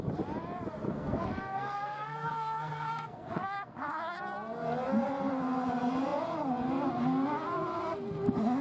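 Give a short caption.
Rally car engine revving hard, its pitch sweeping up and dropping again and again as the throttle is worked and the gears are changed, with some tyre squeal.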